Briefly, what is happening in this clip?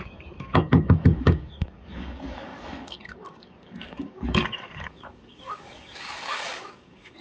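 Chickens clucking, with scattered clicks and knocks.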